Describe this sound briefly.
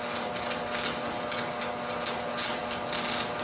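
Stick (shielded metal arc) welding: the electrode's arc crackles and pops steadily and irregularly over a steady hum.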